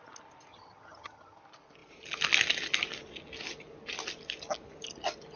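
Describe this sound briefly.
Close-miked eating sounds: fingers squishing and mixing soft khichuri on a metal plate, with small clicks.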